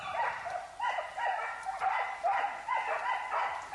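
Posavski gonič (Posavina hound) scenthounds baying in quick, high-voiced, overlapping calls, several a second: hounds giving tongue on the chase after wild boar.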